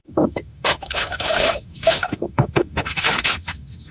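A string of short, irregular scrapes, rustles and clicks from things being handled at a window, close to the microphone.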